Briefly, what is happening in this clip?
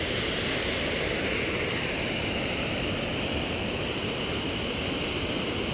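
Steady rush of a waterfall: an even, unbroken noise.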